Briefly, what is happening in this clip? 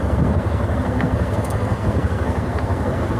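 Motorcycle engine running at low speed with road and wind noise.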